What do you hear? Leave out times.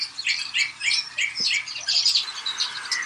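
Chorus of forest songbirds, many overlapping chirps, trills and whistles.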